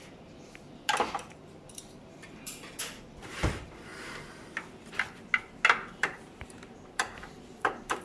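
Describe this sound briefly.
Irregular small clicks and knocks of a screwdriver working and plastic parts being handled as screws are taken out of a Fuji Xerox DocuPrint CM225 printer's plastic frame.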